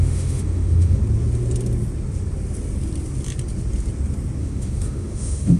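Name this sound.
car interior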